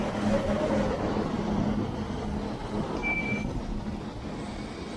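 Manhattan street traffic with a heavy vehicle's engine droning steadily, fading after about three seconds, and a short high beep about three seconds in.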